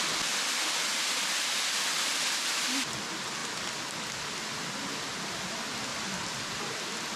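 Steady rush of Ayahiro Falls, a small mountain waterfall. The sound drops in level about half a second in and again about two and a half seconds in.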